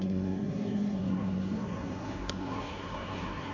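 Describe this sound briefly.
Truck engine running steadily at idle.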